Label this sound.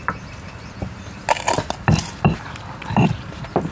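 mortar and pestle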